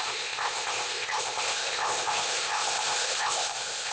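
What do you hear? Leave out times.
A Ty2 class 2-10-0 steam locomotive working a passenger train past at close range, with a steady hiss of escaping steam over the beat of its exhaust.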